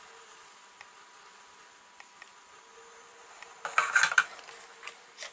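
Metal pudding mould clattering and scraping against the stove's metal grate for about half a second, around three and a half seconds in, with a few lighter clicks after, over a faint steady hum.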